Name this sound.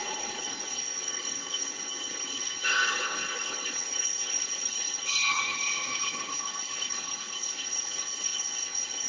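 chimes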